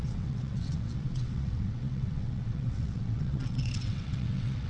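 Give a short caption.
A steady low rumble throughout, with faint scattered clicks and crinkles of Teflon tape being wrapped onto small brass pipe fittings by hand.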